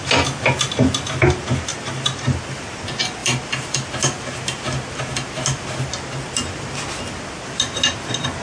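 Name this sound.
hand tools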